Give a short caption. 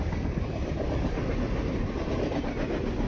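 Freight cars of a fast-moving mixed manifest train (boxcars, tank cars and covered hoppers) rolling past close by: a loud, steady rumble of steel wheels on rail with clicking as the wheels cross rail joints.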